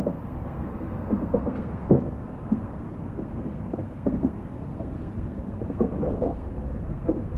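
Muffled low rumble of an old film's soundtrack playing on a TV in another room, dulled as if through a wall, with faint brief indistinct sounds every second or so.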